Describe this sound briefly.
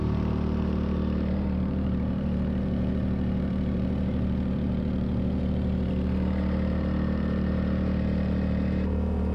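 Small outboard motor on a mini motorboat running steadily at speed, with water rushing and spraying in the wake.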